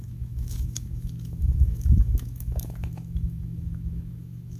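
Puppy chewing and biting on a small tree's branches, with scattered short cracks and crunches of wood, busiest and loudest about two seconds in, over a steady low hum.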